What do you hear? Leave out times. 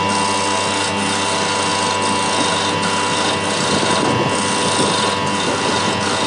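Wood lathe turning a wooden vase blank while a hand-held turning tool scrapes and cuts the spinning wood, a steady rasping with many quick ticks.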